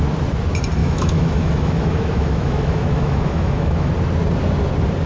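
Steady low engine drone with wind and water noise, and a couple of brief high chirps about a second in.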